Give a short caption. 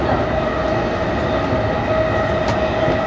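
E233 series electric commuter train running at speed, heard from the cab: a steady rumble of wheels on rail under a steady whine.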